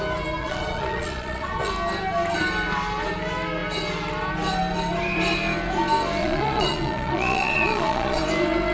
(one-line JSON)
{"title": "壯圍鄉復興村, Yilan County - Funeral", "date": "2014-07-22 10:03:00", "description": "Funeral, Traffic Sound, At the roadside\nSony PCM D50+ Soundman OKM II", "latitude": "24.74", "longitude": "121.82", "altitude": "5", "timezone": "Asia/Taipei"}